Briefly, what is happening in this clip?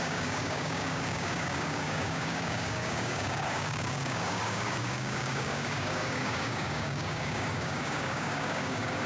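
Race car engines running loud and steady during a figure-eight race.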